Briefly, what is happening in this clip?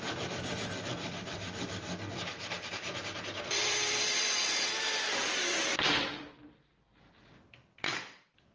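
Woodworking power tools running in two long stretches, with wooden knocks and clicks of parts being handled before, between and after.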